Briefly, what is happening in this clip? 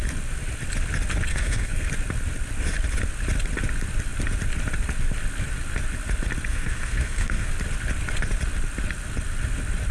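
Wind rushing over a cyclist's camera microphone while riding, a steady low rumble with frequent small clicks and rattles from the bike and road.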